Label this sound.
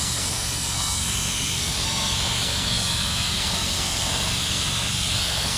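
spray gun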